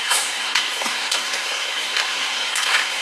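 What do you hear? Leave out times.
Screws being fastened into the front cover of a Navien tankless water heater.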